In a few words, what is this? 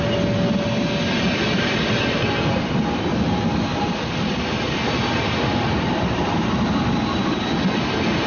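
train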